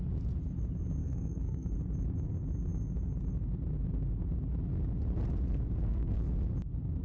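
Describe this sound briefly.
Car interior road and engine noise while driving.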